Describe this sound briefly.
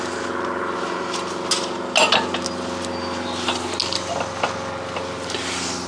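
Scattered metallic clinks and knocks of steel ball joint press adapter cups being handled and sorted, a few ringing briefly, over a steady low hum.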